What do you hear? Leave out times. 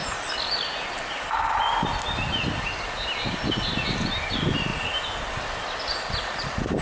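Songbirds chirping in woodland, many short calls over a steady background hiss.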